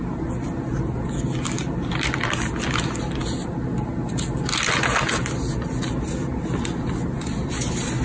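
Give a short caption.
Pages of a spiral-bound notebook turned by hand.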